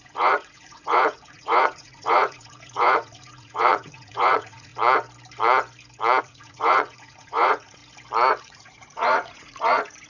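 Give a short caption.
Australian White's tree frog (dumpy tree frog) calling.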